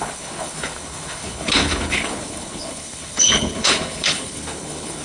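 A few scattered knocks and clicks from a person moving about and handling things. The loudest is a sharp knock with a brief ring a little under three and a half seconds in.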